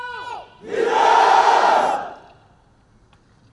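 A parade-ground word of command ends on a long drawn-out note that drops away. About a second later the massed ranks give a loud shout in unison that lasts about a second and a half.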